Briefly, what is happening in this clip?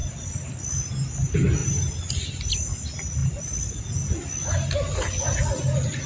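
Crickets chirping in a high, evenly pulsing trill, over a steady low rumble, with a few light clicks.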